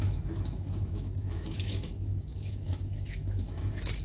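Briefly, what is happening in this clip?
Kitchen tap running steadily, a thin stream of water splashing onto a hand and into a stainless steel sink.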